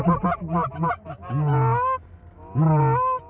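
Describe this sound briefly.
Canada goose call, a single caller: a fast run of short clucks.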